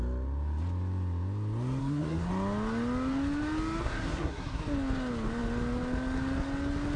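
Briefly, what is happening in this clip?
Porsche Boxster 987's 2.7-litre flat-six heard at the tailpipe, pulling hard.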